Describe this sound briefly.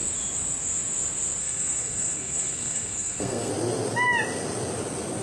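Steady high-pitched drone of insects, with faint bird calls now and then.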